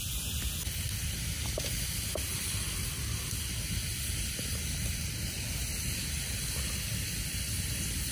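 Steady hiss of food cooking, with two light clicks between one and a half and two and a half seconds in.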